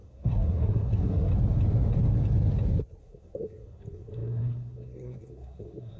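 Car driving through floodwater on the road, heard from inside the cabin: a loud, steady rush of water sprayed against the wheels and underbody starts suddenly and cuts off sharply about two and a half seconds in. After that there is only the quieter low hum of the car rolling on a wet road.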